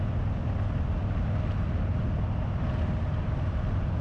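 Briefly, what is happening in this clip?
Harley-Davidson Fat Bob's V-twin engine running steadily under way, with wind rush on the handlebar-mounted camera's microphone.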